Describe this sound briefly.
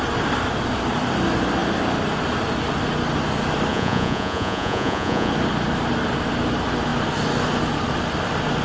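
Semi-truck diesel engine running steadily at low speed while the rig is maneuvered.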